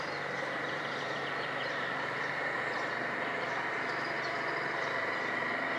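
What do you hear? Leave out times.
A motor engine running steadily at a constant pitch, slowly growing a little louder.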